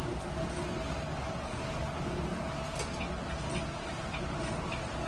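Steady low rumble of the Volvo 9600 sleeper bus cruising on the highway, heard from the front of the cabin: engine and road noise with a faint steady hum. From about halfway through, a light tick repeats at an even pace, a little under twice a second.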